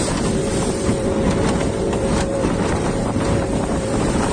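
Motorboat engine running steadily at speed, with wind buffeting the microphone and water rushing past the hull.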